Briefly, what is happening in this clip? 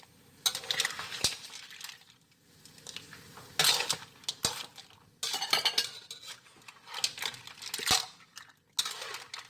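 A cooking utensil scraping and clanking against a pan, in irregular bursts, as a seafood and corn dish is stirred, with a light sizzle underneath.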